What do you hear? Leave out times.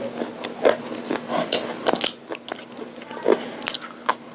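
Crunching and chewing of a hard, brittle white clay chunk.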